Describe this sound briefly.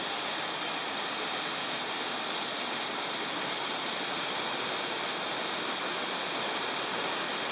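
Waterfall: a steady, unbroken rush of water falling and splashing into a pool.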